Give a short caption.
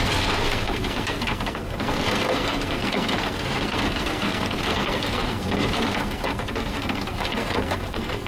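Soft steady rain, many small drops tapping on window glass, swelling and easing a couple of times.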